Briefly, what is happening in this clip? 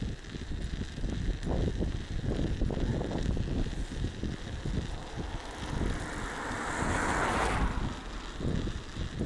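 Bicycle riding on a snow-covered road: a steady rumble of tyres on packed snow and wind buffeting the microphone.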